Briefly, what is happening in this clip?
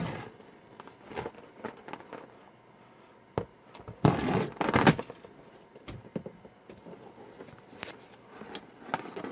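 Handling noise: irregular clicks, taps and short rustling bursts.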